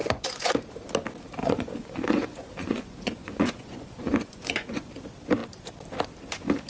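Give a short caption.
Chunks of crumbly chalk being bitten and chewed: a dense run of sharp crunches and crackles.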